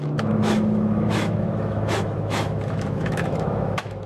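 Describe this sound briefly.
Plastic Dyson vacuum cyclone and canister assembly being smacked by hand, a rapid series of sharp knocks and taps that shake packed dust and cat fur loose.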